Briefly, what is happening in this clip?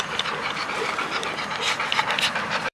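Dog panting.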